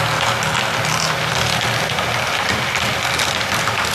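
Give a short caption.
H0-scale model train, an SU46 diesel locomotive with a passenger coach, running on the layout's track. A faint steady low hum runs under irregular light clicks of the wheels passing over rail joints and points.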